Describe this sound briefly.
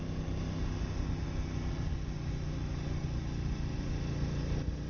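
Ducati Monster 900's air-cooled V-twin running under way at moderate revs.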